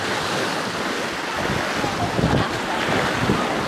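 Sea water washing and foaming over shoreline rocks, with wind buffeting the microphone in gusts about halfway through.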